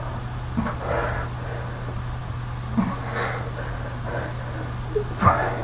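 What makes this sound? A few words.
breathing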